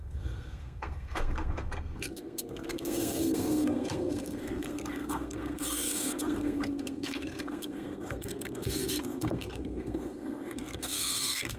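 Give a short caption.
Screws being driven into a Traxxas X-Maxx RC truck's chassis.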